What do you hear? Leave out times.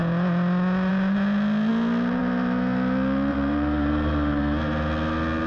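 Yamaha R6 sportbike's 599 cc inline-four heard onboard at speed.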